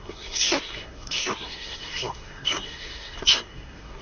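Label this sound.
stork chick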